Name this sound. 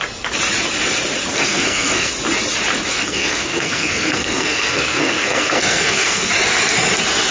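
spray can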